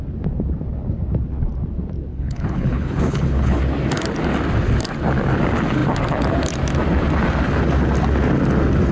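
Wind buffeting the camera microphone: a low rumble and rushing noise with scattered clicks and rustles. It grows much louder about two seconds in.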